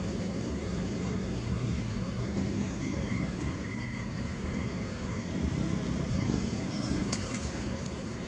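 Steady outdoor background rumble and hiss, with one sharp click about seven seconds in.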